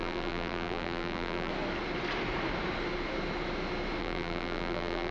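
MARTA rapid-transit train standing at an underground platform, its on-board equipment humming steadily with a few thin steady tones. Its doors slide shut partway through, and a brief hiss comes near the end.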